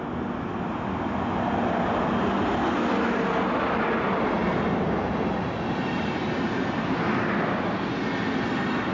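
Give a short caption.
Deutsche Bahn Intercity passenger coaches rolling past on the rails.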